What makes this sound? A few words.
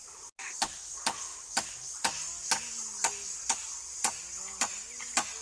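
chopping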